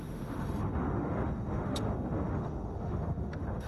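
Wind rumbling on the microphone, with one faint click about two seconds in.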